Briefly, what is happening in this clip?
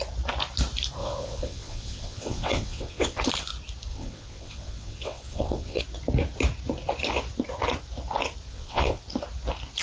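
Close-miked eating of chocolate sponge cake with cream and strawberries: wet chewing with many sharp mouth clicks and smacks at an irregular pace, with a fork cutting into the cake.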